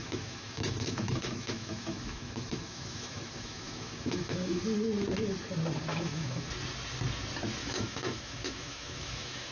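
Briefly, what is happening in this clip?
Chips frying in hot oil with a steady sizzle, and sharp clicks and knocks of a utensil stirring them in the pan.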